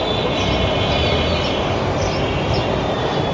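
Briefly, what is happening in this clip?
Steady outdoor background noise of a built-up area.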